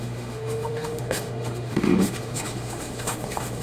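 Kitchen utensils and dishes being handled while beef strips are prepared: scattered light clinks and taps, with one louder thump about two seconds in, over a faint steady low hum.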